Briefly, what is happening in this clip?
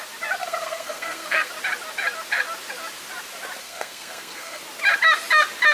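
A flock of wild turkeys calling from their roost trees: scattered short calls overlapping one another.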